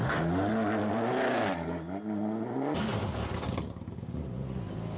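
Rally car engine revving hard and dropping back several times as it takes gear changes while passing close by.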